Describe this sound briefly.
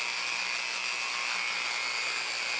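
Electric rotary buffer spinning a foam pad against a fiberglass boat hull, working wax into the gel coat.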